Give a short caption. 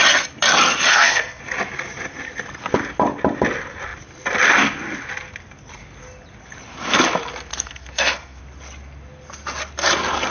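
Trowel scraping and spreading wet concrete inside a wooden form, in a run of short separate scrapes as fresh concrete is tipped in and worked over a refrigerator shelf grid.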